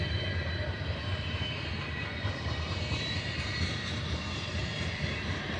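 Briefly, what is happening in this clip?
Loaded covered hopper cars of a freight train rolling past: a steady rumble of steel wheels on rail with a thin high wheel squeal over it, swelling and easing as the cars go by.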